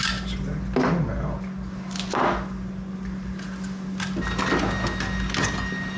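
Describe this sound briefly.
Scattered clicks and knocks from hands handling parts and wiring inside a table saw's housing.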